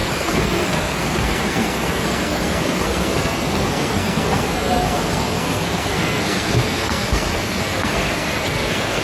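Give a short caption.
Steady rush of flowing water.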